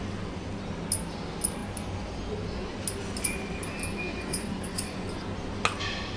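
Steel spoon spreading chutney on bread slices: a run of faint light clicks and scrapes, with one louder metallic clink that rings briefly about five and a half seconds in.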